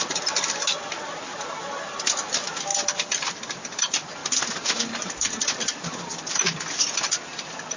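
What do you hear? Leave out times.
Garage work noise: scattered clicks, clinks and knocks of hand tools and metal wheel and axle parts.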